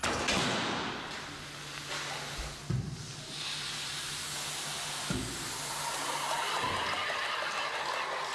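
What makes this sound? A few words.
pouring sand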